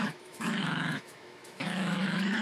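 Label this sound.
dog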